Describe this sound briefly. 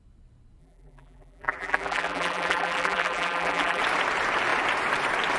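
Audience applauding.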